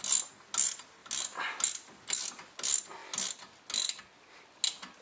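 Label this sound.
ratchet wrench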